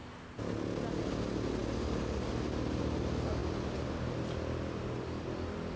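A low rumbling drone cuts in suddenly about half a second in and holds steady. At the very end comes a short burst of static noise.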